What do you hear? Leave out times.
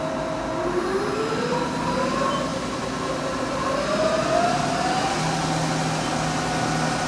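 Mori Seiki SL-45 CNC lathe spindle spinning its 15-inch three-jaw chuck.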